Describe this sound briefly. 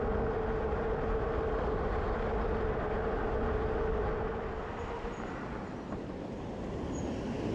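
Electric bike riding: a steady hub-motor whine over tyre and wind noise.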